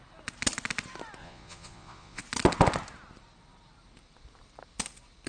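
Paintball markers firing in rapid strings of shots. There are three bursts, about half a second in, about halfway (the loudest) and near the end.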